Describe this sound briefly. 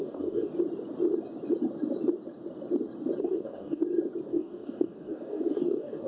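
Steady cabin noise of a Boeing 737-800 climbing after takeoff, heard from a window seat over the wing: the jet engines and airflow make a dense, muffled rumble that sounds a bit like it's under water.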